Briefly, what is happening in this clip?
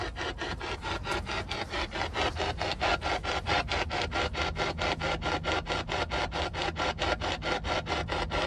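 P-SB11 spirit box sweeping through radio stations.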